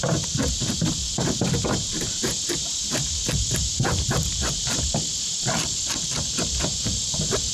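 Knife blade scraping the scales off a bluegill in quick, irregular strokes, several a second, over a steady high chirring of insects.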